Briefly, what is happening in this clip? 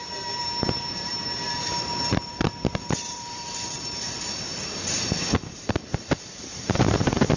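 Freight train cars rolling past.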